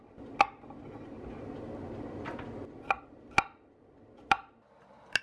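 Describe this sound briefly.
Kitchen knife chopping garlic cloves and onion on a wooden cutting board.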